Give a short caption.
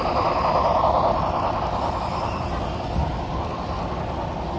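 HO scale model train running past on the layout track.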